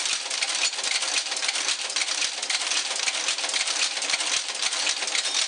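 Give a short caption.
Monotype composition caster running steadily under computer control, casting type: a continuous dense clicking and clattering of its mechanism.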